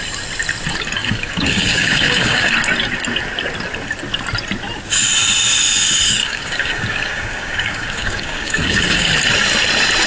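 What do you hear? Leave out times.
Scuba diver breathing through a regulator underwater, several slow breaths.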